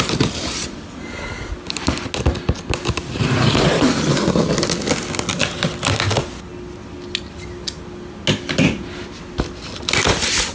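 A knife cutting through packing tape on a cardboard box and the box being pulled open: a longer stretch of tearing and scraping in the middle, with scattered sharp clicks and knocks of the cardboard flaps.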